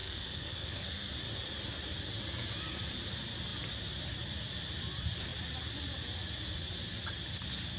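Baby macaque squeaking: a short high squeak about two-thirds of the way in, then two quick high-pitched squeals that glide up and down and are the loudest sounds, over a steady outdoor hiss.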